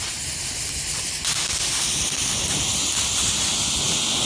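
Homemade potassium nitrate and sugar rocket motor burning with a steady hiss. About one and a half seconds in it jumps louder, with scattered crackles.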